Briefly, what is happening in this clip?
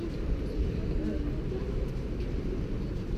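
Steady low rumble of wind and open-air ambience on a GoPro microphone, muffled, with faint distant voices now and then.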